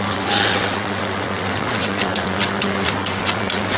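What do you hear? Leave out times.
A kitten playing on a carpet.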